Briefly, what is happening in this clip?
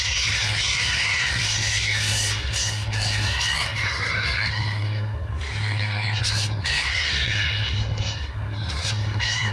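A flock of gulls calling constantly, many high, arching calls overlapping one another, over a steady low rumble.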